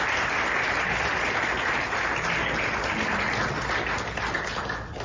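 Audience applauding: a dense patter of many hands clapping that slowly dies down and cuts off at the very end.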